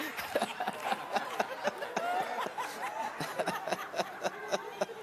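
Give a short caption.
A congregation laughing at a joke's punchline, many voices overlapping, easing off gradually.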